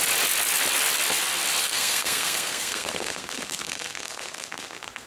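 Flying spinner firework hissing as it climbs, then a quick run of crackles for about two seconds, growing fainter.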